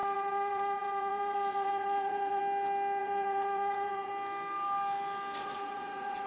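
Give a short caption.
Membrane forming press running with a loud, steady high-pitched whine, one tone with overtones.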